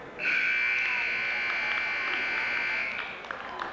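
Gym scoreboard buzzer sounding one steady tone for about three seconds, starting about half a second in, marking the end of a wrestling period. A few sharp knocks follow near the end.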